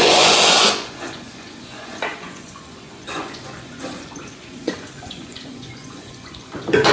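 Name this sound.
espresso machine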